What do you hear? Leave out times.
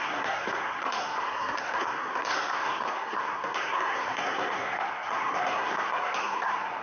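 Table tennis multiball drill.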